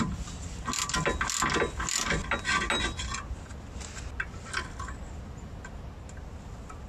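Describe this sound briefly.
Metallic clicking and rattling from hand work on a Toyota RAV4's parking brake lever and cable, in three bursts.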